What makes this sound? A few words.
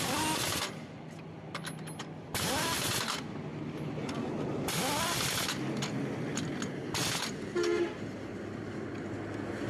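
truck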